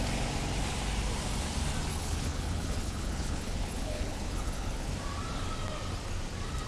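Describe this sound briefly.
Steady city street traffic in the rain: a low rumble of passing cars and trucks with the hiss of tyres on wet pavement.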